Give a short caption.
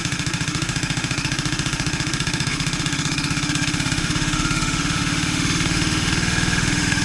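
Vintage motorcycle engine running under way, the pulse of its firing strokes steady.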